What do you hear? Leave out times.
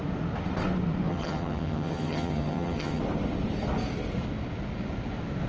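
Railway passenger coaches, Pullman cars among them, rolling slowly past with a steady rumble.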